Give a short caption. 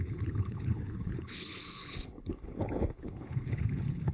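A scuba diver breathing through a regulator underwater.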